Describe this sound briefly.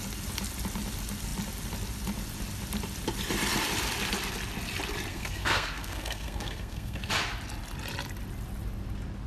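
Diced onion and red pepper sizzling in oil in a stainless steel stockpot, stirred with a spoon that scrapes and clicks against the pot.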